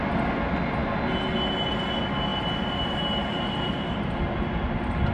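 Bhopal Shatabdi's passenger coaches rumbling on the rails as the train runs away at speed, the noise slowly fading. A thin, high, steady squeal from the wheels sounds from about a second in to about four seconds in.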